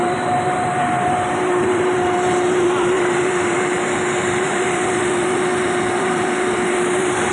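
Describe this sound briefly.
Steady running of a WPC decking single-screw extrusion line: a constant machine hum with a steady mid-pitched tone over a dense rushing noise.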